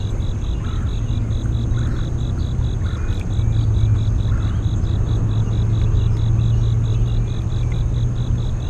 Soundscapes > Urban
AMBSea-Summer Early Morning, Intracoastal Wateray shoreline, nearby bridge traffic, waves lapping, birds, insects, 6AM QCF Gulf Shores Alabama Zoom F3 with LCT 440 Pure
Early morning along the Intracoastal Waterway, Gulf Shores, Alabama. Distant bridge traffic, water lapping, birds, insects, 6:00AM
birdsong, bridge, crickets, field-recording, insects, intracoastal-waterway, morning, summer, traffic